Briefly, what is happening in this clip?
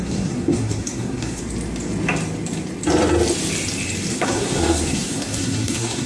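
Sliced onions and chilli frying in hot sesame oil in a wok, sizzling steadily, with a few sharp knocks of the board or a utensil against the pan.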